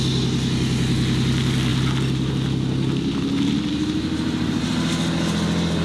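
Ford Super Duty pickup engine pulling away under load, towing a flatbed trailer with a car on it, accelerating steadily. The engine note shifts about three and a half seconds in and then climbs again.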